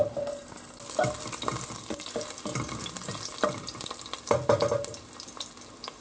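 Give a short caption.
Crushed garlic cloves frying in hot olive oil in a stainless steel pot.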